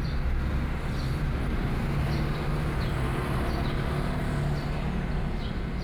Sec., Zhongshan Rd., 礁溪鄉大義村 - Town
Traffic Sound, In the morning
Zoom H6 XY mic+ Rode NT4